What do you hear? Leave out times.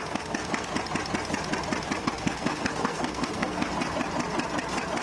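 Stationary engine with a large flywheel, mounted on a wheeled cart, running steadily with a rapid, even beat.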